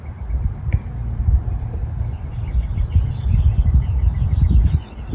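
Low, uneven rumble of wind and handling noise on a phone microphone outdoors, with faint bird chirping starting about halfway through.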